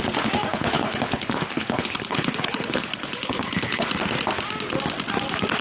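Several paintball markers firing rapid strings of shots at once, the pops overlapping into a dense, continuous clatter.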